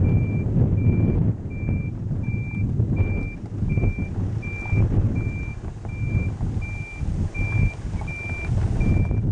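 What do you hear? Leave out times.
Swing bridge warning beeper sounding.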